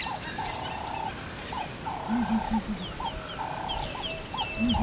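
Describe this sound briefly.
Bush ambience of several wild animals calling over and over at once.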